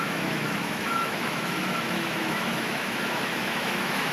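Heavy downpour: a steady hiss of rain on roofs and on a flooded street, with motorbike engines running as the bikes ride through the floodwater.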